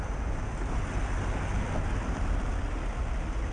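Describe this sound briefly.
Street traffic noise with wind rumbling on the microphone, steady throughout.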